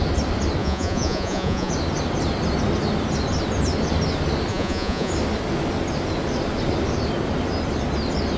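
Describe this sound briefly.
Steady rush of small waves washing onto a sandy beach, with many birds chirping over it throughout.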